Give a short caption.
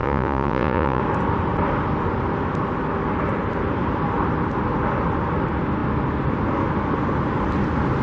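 Road traffic passing.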